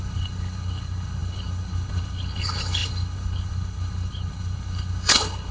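A single sharp shot fired at a fish about two-thirds of the way in, over a steady low background hum.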